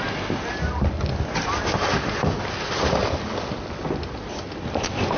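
Small knocks and rustles of household belongings being handled and moved, with one sharper knock about two and a half seconds in.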